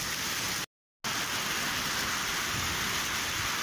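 Hail mixed with rain pelting paved ground, a dense steady hiss. It cuts out for a split second a little over half a second in, then carries on.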